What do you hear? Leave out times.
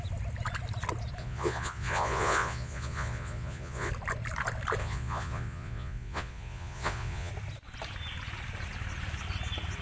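Water splashing and wet rustling as a small bird, a white-breasted waterhen, is plucked and rinsed at a river's edge, following a stretch of quiet steady low rumble.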